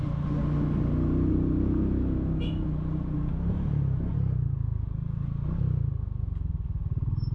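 Motorcycle engine running and easing off as the bike slows almost to a stop, its note dropping to a low pulsing. A thin high squeal comes in near the end.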